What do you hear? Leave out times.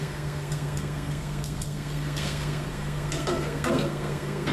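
Irregular small metallic clicks and ticks of screws being driven into the rear of a PC tower's outer steel cover.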